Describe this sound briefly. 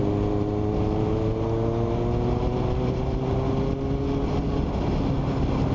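Sport motorcycle engine running on the move, heard close up with wind rush.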